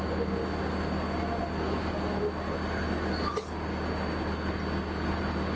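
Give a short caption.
Commercial espresso machine pulling an espresso shot, its pump running with a steady low hum as coffee pours into the cup.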